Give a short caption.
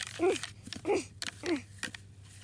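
A child's voice making horse-fight noises.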